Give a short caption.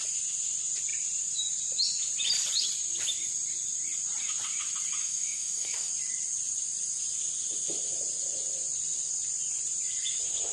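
Insect chorus, a steady high-pitched drone. A few sharp clicks come through it.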